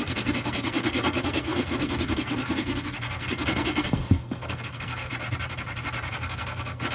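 Pencil shading on paper: rapid back-and-forth scribbling strokes of graphite scratching across the sheet. The strokes are fuller for the first half and lighter from about halfway.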